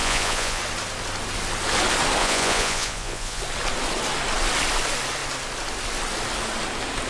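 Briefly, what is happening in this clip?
Waves breaking on a sandy beach.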